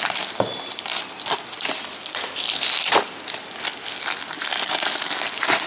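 Clear plastic shrink-wrap being torn open and peeled off a Blu-ray box set, crinkling in quick irregular bursts that grow busier toward the end.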